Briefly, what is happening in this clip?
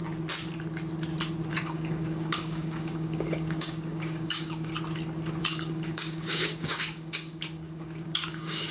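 Close-up eating sounds of chicken eaten by hand: chewing, lip smacks and finger licking, heard as many sharp wet clicks.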